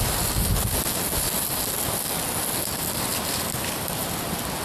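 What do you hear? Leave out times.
Wood fire crackling under a grill grate, with meat sizzling over it: a steady hiss with scattered small pops.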